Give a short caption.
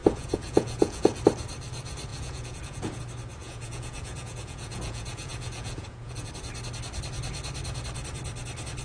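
A cloth pad rubbing finish into a small walnut lid in quick back-and-forth strokes, a steady dry scratchy rubbing with a couple of short pauses.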